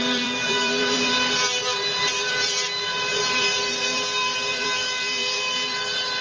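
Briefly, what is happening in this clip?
Electric hand planer skinning a foam surfboard blank.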